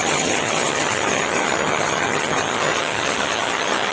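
Steady hiss of heavy rain falling.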